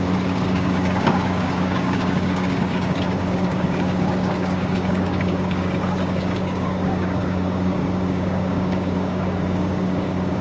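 Steady low mechanical hum with an even hiss over it, and a single short knock about a second in.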